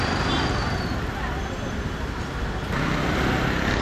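Steady motorbike engine, road and street-traffic noise heard from the rider's seat while riding slowly through town traffic.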